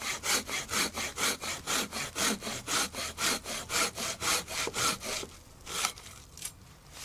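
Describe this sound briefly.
Hand pruning saw cutting through a dead branch in quick, even strokes.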